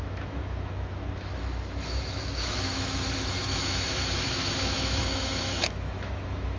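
Power drill drilling out a rivet in an aircraft fairing panel. The cutting noise, with a steady high whine, builds about one and a half seconds in, runs evenly and cuts off suddenly about five and a half seconds in, over a steady low hum. A few light clicks follow.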